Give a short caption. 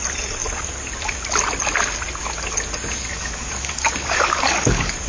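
Canoe paddle strokes in calm river water.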